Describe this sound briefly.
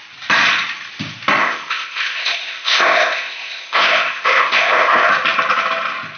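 Hollow plastic toy knocked against a tiled floor.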